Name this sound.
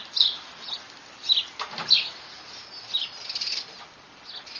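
bird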